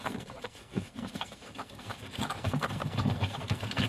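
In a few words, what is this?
engine parts handling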